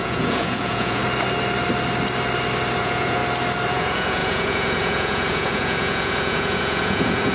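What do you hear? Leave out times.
A fire engine's pump and engine run steadily under load, with the hiss of a water fog spraying from a Fognail piercing nozzle onto a burning car.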